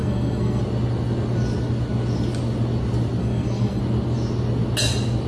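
Steady low hum of room background noise, with one sharp click about four and a half seconds in.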